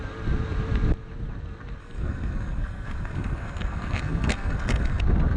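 Bachmann garden-railway rail truck running along the track, with a steady rumble from its motor and wheels picked up by a camera riding on it. In the second half come about five sharp clicks as the wheels cross the turnout's rail joints and frog.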